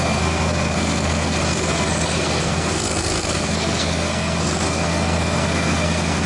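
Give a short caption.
Diesel engine of a Caterpillar 950 wheel loader with a log grapple running as it works.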